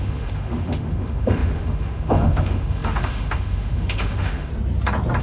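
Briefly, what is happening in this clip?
A small passenger lift running, a steady low hum, with a few light clicks and knocks scattered through it.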